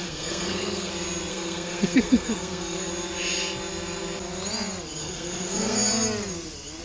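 Quadcopter drone flying overhead, its propellers making a steady multi-toned buzz that dips and rises in pitch between about four and a half and six and a half seconds in as it manoeuvres. A few sharp clicks about two seconds in.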